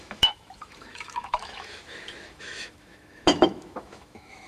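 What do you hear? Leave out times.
Drinking from a small glass.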